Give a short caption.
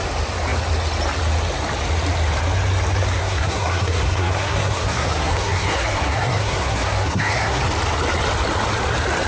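Shallow rocky mountain creek running steadily over stones, an even rushing of water.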